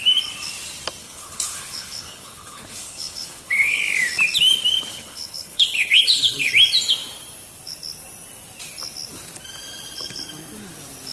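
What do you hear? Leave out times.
Several birds calling.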